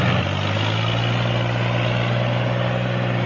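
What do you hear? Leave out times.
Tractor engine running.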